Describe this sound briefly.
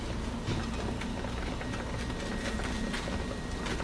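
Skewered eel fillets sizzling on an electric grill, with scattered crackles from the fat over a steady low rumble.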